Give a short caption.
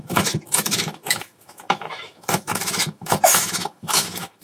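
Kitchen knife cutting vegetables on a wooden cutting board.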